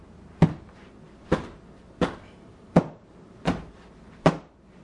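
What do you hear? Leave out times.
A cloth swung hard and whacked repeatedly.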